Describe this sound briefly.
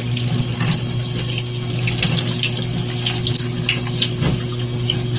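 Tap water running into a stainless steel sink and splashing over hands as they rinse and rub raw pork belly slices.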